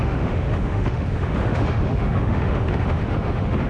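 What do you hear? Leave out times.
Wind rushing over the camera microphone while riding a Honda CRF250 Rally motorcycle.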